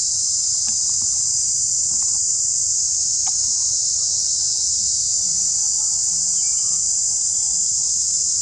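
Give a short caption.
A steady, loud, high-pitched insect chorus drones without a break.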